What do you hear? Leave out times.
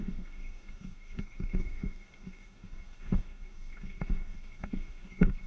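Mountain bike riding over rocky singletrack: irregular knocks and thumps as the wheels hit rocks and the bike and camera jolt.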